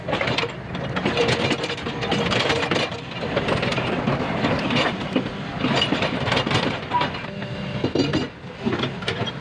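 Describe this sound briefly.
Crawler excavator's diesel engine running under load, with repeated scraping, clanking and knocking as its steel bucket breaks up and drags slabs of broken road pavement.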